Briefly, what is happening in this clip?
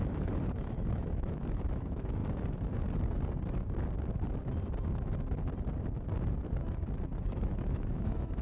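Wind buffeting the microphone out of a moving car's side window, mixed with the car's road noise.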